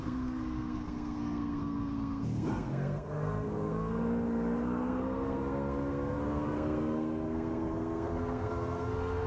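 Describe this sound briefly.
Aprilia Tuono V4 1100 Factory's V4 engine, through an SC Project CR-T exhaust, accelerating hard. Its pitch climbs steadily in each gear and drops sharply at three upshifts.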